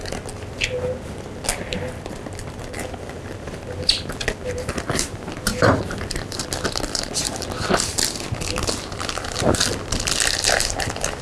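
Plastic sous vide bag crinkling and tearing faintly as it is slit open and peeled back from a cooked salmon patty, with scattered small clicks. The crinkling gets denser near the end.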